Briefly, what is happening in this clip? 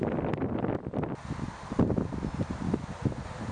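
Gusty wind buffeting the camera microphone: an uneven low rumble that swells and drops.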